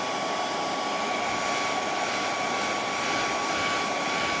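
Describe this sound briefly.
An electric blower motor running steadily: a loud, even rush of air with a constant high whine.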